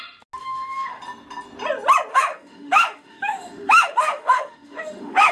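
Samoyed barking: a puppy gives a bark at the very start, then after a short break an adult Samoyed barks repeatedly, short high barks often coming in quick pairs.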